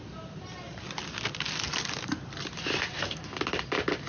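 Paper pages of a picture book rustling and crinkling as they are turned. The rustles start about a second in and are loudest near the end.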